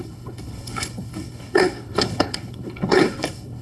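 A few sharp clicks and knocks of hard parts meeting as a fuel filter component is worked back up into its housing and seated. The loudest come about two seconds in and again a little after three seconds.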